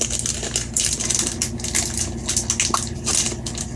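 A small packet crinkling and crackling in short, irregular bursts as gloved fingers work at opening it to get a ring out.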